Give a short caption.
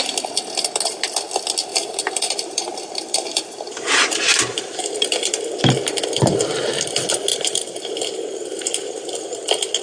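Objects being handled: an irregular string of clicks, rattles and light clinks, with a few louder knocks.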